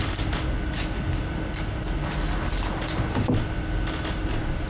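Trading cards and their plastic holders being handled: faint, scattered sliding swishes, with one soft thump about three seconds in.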